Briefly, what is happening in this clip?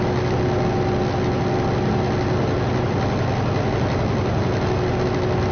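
Semi truck's diesel engine and road noise heard from inside the cab while cruising at highway speed: a steady, even drone with a faint constant hum above it.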